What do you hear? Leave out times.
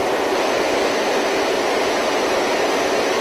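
Wire rod hot rolling mill running: a loud, steady industrial noise of the roll stands working hot steel bar, with cooling-water spray hissing.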